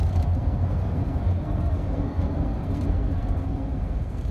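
Steady low rumble of a car heard from inside the cabin, engine and road noise with no pauses.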